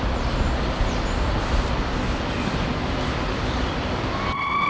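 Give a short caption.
Busy city street traffic noise.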